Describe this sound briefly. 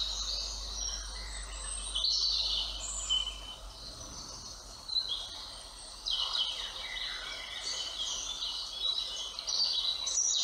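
Songbirds singing: many short, overlapping phrases and trills, with a faint low hum beneath.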